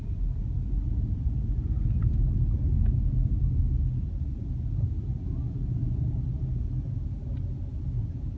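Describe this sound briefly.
Low, steady rumble of a car moving slowly, heard from inside the cabin.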